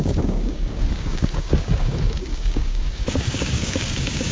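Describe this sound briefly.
Bicycle tyres rolling over a loose gravel trail, a dense crackle of small stones popping under the tread, over a steady low rumble of wind on the microphone.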